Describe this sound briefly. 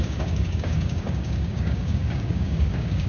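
Freight train's covered hopper cars rolling past on the main line.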